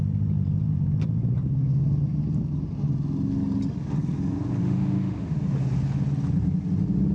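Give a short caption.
Subaru Leone flat-four engine running under load while driving over rough dirt, heard from inside the cabin, its revs stepping up and down several times. A few short knocks and rattles come through over the bumps.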